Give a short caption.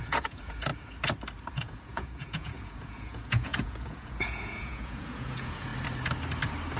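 Irregular clicks and light rattling of plastic wiring-harness connectors and cables being handled and plugged into a car's HMI module behind the dash.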